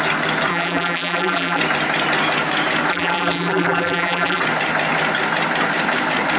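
Atta chakki (flour-grinding mill) machine running below, with a steady, rapid, even beat. A single sharp click sounds about a second in.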